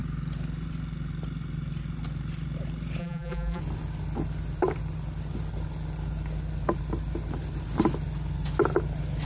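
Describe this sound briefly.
Insects chirring steadily in a high, pulsing drone. Over it come about a dozen sharp, irregular clicks and knocks from peanut pods being plucked off the plant and dropped into a plastic basin.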